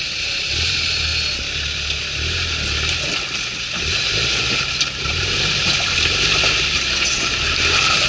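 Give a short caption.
Lifted Toyota Hilux pickup's engine working at low revs while crawling over rocks, its note rising and falling as the throttle is worked.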